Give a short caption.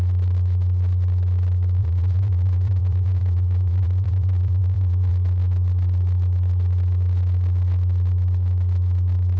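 DHC-8-Q400 turboprop heard from the cabin beside the engine while climbing out after takeoff: the propeller drone, a loud, steady low hum with fainter higher tones above it.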